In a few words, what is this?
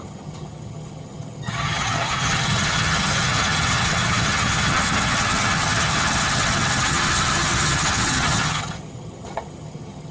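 RC car motor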